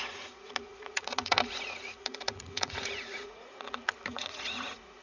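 Battery drill running steadily as it spins the self-bailer's fixing screws out of a plastic dinghy hull, with many clicks, small rattles and short squeaks from the screws and fittings.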